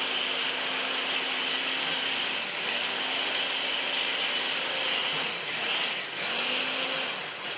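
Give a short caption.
Small electric mini chopper with a motor head on a glass jar, running steadily as it purees basil and oil into pesto.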